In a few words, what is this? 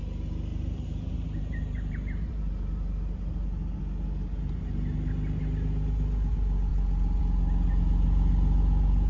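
car engine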